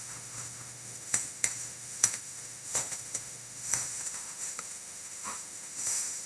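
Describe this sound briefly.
Handling noise: scattered light clicks and taps as small plastic toy figurines and the camera are handled.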